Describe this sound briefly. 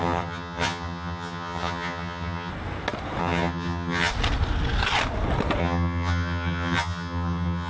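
Stunt scooter wheels rolling over rough concrete, broken by about a dozen sharp clacks and knocks from landings and impacts on the park's obstacles.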